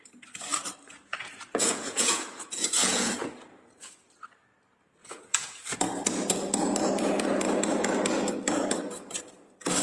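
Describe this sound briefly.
Metal spoon scraping thick frost off the walls and shelves of a freezer compartment in quick, irregular strokes.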